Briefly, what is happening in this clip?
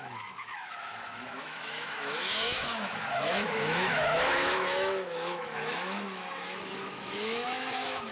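Dodge Viper drift car's V10 engine revving up and down with the throttle while its rear tyres squeal through a sustained drift.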